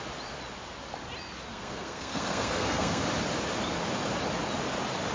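Small ocean waves breaking and washing up a sandy beach, a steady surf hiss that swells as a wave breaks about two seconds in.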